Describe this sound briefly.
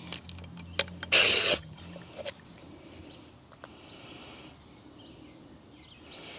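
Tire inflator humming steadily as it pumps up an electric unicycle tire to seat its bead on the rim.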